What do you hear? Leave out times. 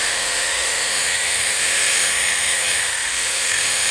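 Electric dreadlocks (interlocking) machine buzzing steadily while it works a lock of natural hair.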